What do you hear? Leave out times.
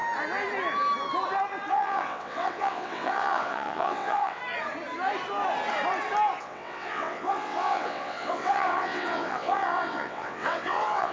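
Many voices shouting over one another without a break: fight crowd and corner men yelling at the grappling fighters.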